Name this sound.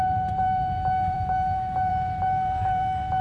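crossing bell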